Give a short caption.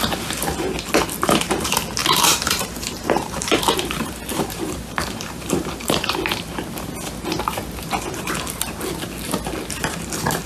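Old English Sheepdog puppy chewing a handmade whole-quail treat.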